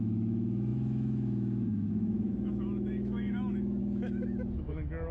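Lamborghini Huracan's V10 engine idling steadily, left running so the front trunk could be opened. Its note shifts about one and a half seconds in, and it drops away near the end.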